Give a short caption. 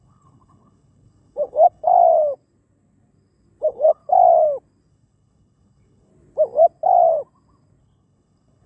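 Spotted dove cooing.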